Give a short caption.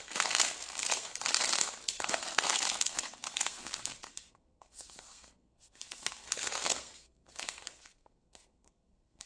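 A glossy plastic Basilur black tea pouch crinkling as it is handled and turned over in the hands.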